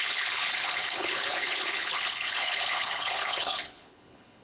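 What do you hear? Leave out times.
Water poured from a pitcher into an empty stainless pressure canner, splashing onto the metal rack at the bottom.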